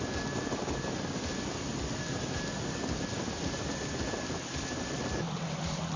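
Bass boat running at speed with its outboard engine under the wind buffeting the microphone and the rushing water, an even, steady noise. Just before the end it changes to a lower steady hum.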